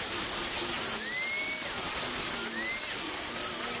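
Angle grinder fitted with a sanding disc, running at high speed and sanding a wooden board. Its high whine rises and drops back about every second and a half over a steady scouring hiss.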